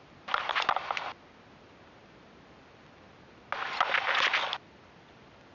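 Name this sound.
headset microphone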